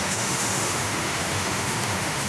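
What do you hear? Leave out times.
Steady hiss of a wood fire and the flowing creek beside it, broken by a few sharp knocks of a cleaver cutting oranges on a wooden cutting board.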